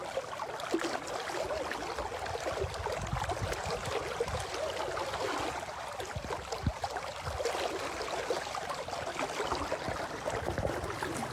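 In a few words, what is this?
river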